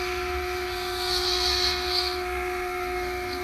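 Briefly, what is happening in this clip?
Small airbrush compressor running with a steady motor hum.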